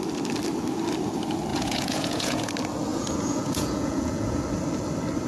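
Light crinkling and small clicks from a plastic spice packet being handled as pinches are taken from it, with one sharper click about three and a half seconds in, over a steady background hiss.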